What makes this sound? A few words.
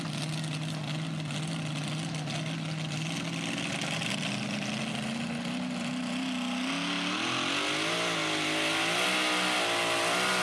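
tractor engine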